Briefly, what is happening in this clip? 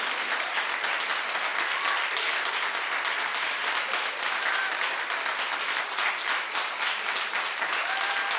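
Audience applauding steadily.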